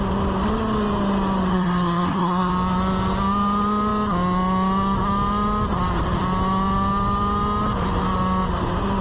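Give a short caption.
Honda CR125 two-stroke shifter kart engine running hard at high revs.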